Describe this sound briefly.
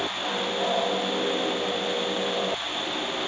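A steady hum and hiss, like room or appliance noise, with a few faint clicks.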